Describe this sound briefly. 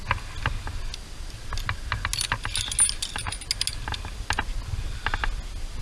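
Metal climbing hardware clinking and jangling: carabiners and quickdraws knocking against the chains and bolt hangers of a sport anchor while it is being clipped, a scatter of sharp clinks with a few brighter jingles. A low steady rumble runs underneath.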